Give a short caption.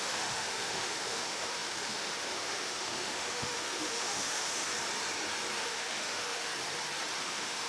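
Hornby model trains running round an oval track.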